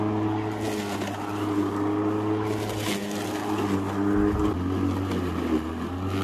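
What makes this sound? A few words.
lawn mower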